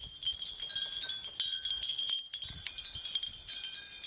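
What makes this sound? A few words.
wind chime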